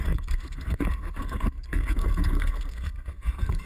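Wind buffeting the microphone of an action camera held on a pole, a loud uneven rumble, with a few knocks from handling the pole.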